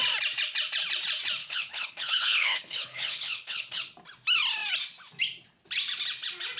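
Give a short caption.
A group of Alexandrine and rose-ringed parakeet chicks giving rapid, raspy begging calls in a steady chorus. The calling stops briefly several times, with short falling squeaky chirps in between.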